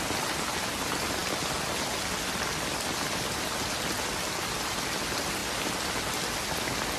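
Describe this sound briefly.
Steady rain falling, an even hiss of drops on surfaces with no thunder.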